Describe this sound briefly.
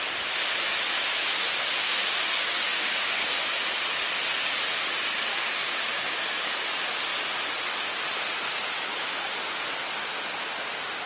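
Hiilawe Falls, a tall, thin waterfall, pouring down a cliff into its plunge pool: a steady rushing hiss.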